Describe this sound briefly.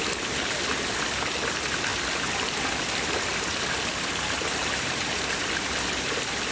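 Water jets pouring from stone dragon-head spouts and splashing steadily into a pond.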